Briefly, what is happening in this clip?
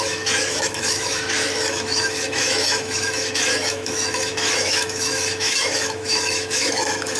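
Steel ladle stirring and scraping around a metal pot of hot agar-agar liquid, in a quick run of rasping strokes as freshly added sugar dissolves. A steady hum runs underneath.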